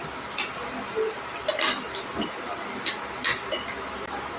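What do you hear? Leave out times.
Cutlery clinking against dishes during a meal: about eight sharp, irregular clinks.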